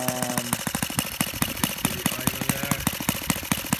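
Laser 100 single-cylinder four-stroke model aircraft engine, converted to petrol spark ignition, idling just after starting at about 1,600–1,800 rpm with a 14x8 propeller: an even, rapid popping of about thirteen firing strokes a second.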